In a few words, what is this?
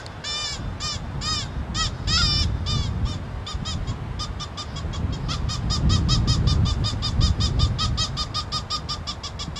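fox whistle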